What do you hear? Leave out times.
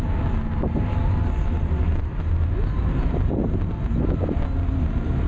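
Steady engine and road rumble of a car driving in city traffic, heard from inside the cabin.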